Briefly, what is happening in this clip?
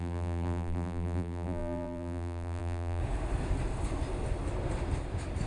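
EMD G22CU diesel-electric locomotive hauling a freight train of container flat wagons past at close range.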